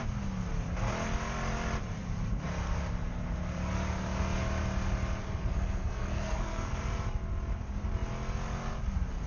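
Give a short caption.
Pure Stock dirt-track race car's engine heard from inside the cockpit, running hard.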